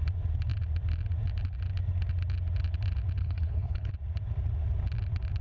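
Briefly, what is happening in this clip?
Polaris 570 ATV's single-cylinder engine running at a steady trail pace, under a heavy low rumble, with frequent sharp clicks and knocks as it rolls over the gravel road.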